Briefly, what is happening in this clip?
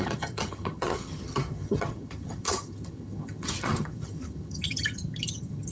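Kitchen cooking sounds.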